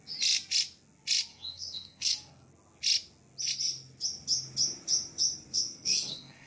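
Drongo (srigunting) singing: a string of short, sharp, high whistled notes. In the second half they come as a quick run of evenly repeated notes, about three a second.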